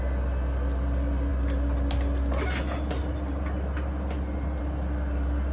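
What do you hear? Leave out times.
Heavy diesel engine of a Komatsu tracked excavator running steadily under load while it digs demolition rubble. A few sharp knocks and clatters are heard as broken concrete and dirt strike the steel bucket.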